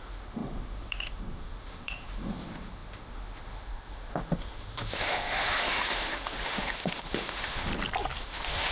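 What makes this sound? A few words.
meat squelching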